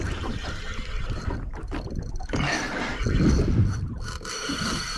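Wind buffeting the microphone and water moving around a small boat's hull, an uneven low rumble.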